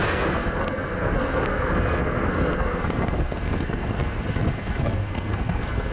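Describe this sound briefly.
Wind and road noise on a camera riding with a pack of racing bicycles, under a steady engine hum from race motorbikes.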